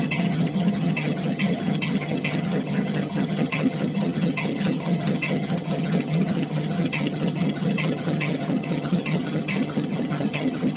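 Expanded-metal mesh machine running: a steady motor hum with a light, regular click about twice a second, one for each stroke of the toothed die slitting and stretching the sheet.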